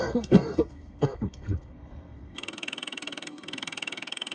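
A few brief vocal sounds, then, from about halfway, a rapid, even run of light metal taps: a small pointed body hammer, a reground cobbler's hammer, tapping dings out of a stainless steel drip rail molding laid against a bench vise.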